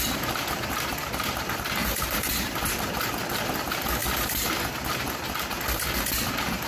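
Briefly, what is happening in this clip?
Antique hit-and-miss stationary engines, a 2 hp Novo and a 1½ hp John Deere, running unloaded.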